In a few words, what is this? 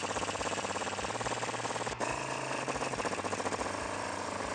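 impact wrench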